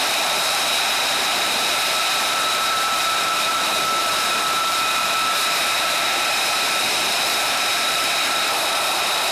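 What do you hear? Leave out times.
F-35A Lightning II fighters running on the ground: a steady jet roar with a high whine held on several tones.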